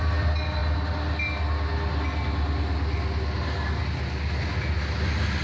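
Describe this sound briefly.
A freight train led by a Norfolk Southern SD60 diesel locomotive rumbling past.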